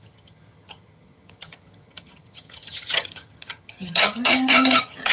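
Clear packing tape pulled off the roll in quick, crackling rips, starting about three seconds in after a quiet stretch with a few faint taps.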